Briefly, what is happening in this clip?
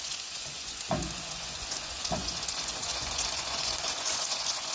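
Dumplings frying in oil in a hot stainless steel pan, a steady sizzle with fine crackling: the browning step before they are flipped and steamed.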